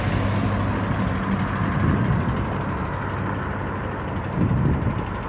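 Norfolk Southern diesel-electric locomotive's engine running with a steady low drone.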